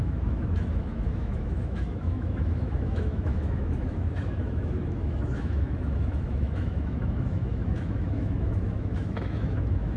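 Steady background din of a busy exhibition hall: a low, even rumble with indistinct crowd voices.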